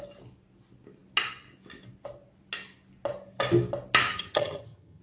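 Pineapple chunks tipped from a plate into a stainless steel mixer-grinder jar: a series of irregular clinks and knocks of fruit and plate edge against the steel jar, about seven in all, the loudest near four seconds in.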